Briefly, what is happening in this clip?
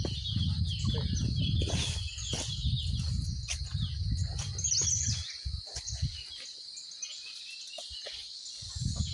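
Many small birds chirping and calling in the trees over a steady high insect drone.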